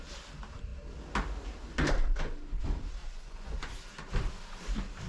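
A string of separate knocks and bangs, the loudest about one and a half seconds in followed by a short scrape.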